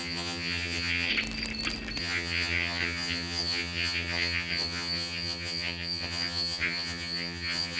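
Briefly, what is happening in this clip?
Wood campfire crackling, with many small sharp pops and snaps, while a cricket chirps at an even, steady rate.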